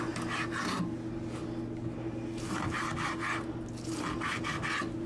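Kitchen knife cutting lime halves into pieces on a cutting board: short sawing strokes through the rind and taps of the blade on the board, in a few separate bursts.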